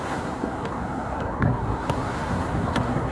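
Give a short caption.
A wide flat watercolour brush sweeping clear water across the paper in soft scraping strokes, wetting the sheet before any paint goes on, over a steady outdoor background hiss.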